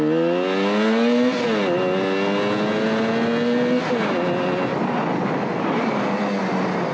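Suzuki GT185's small air-cooled two-stroke twin engine being ridden. Its revs climb, fall back sharply twice, then hold fairly steady.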